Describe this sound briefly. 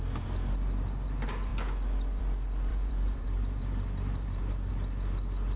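International 3800 bus's T444E V8 diesel idling.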